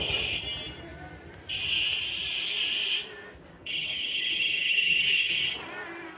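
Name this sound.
vehicle horn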